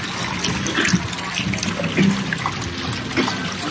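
Fountain water jets spouting and splashing into a pool, a steady trickle of falling water.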